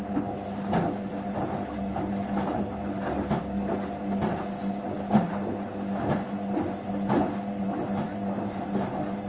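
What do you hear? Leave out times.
Two front-loading washing machines, a Hotpoint Ariston and a Rainford, tumbling wet laundry in their drums: a steady motor hum with irregular knocks and swishes as the wash turns over.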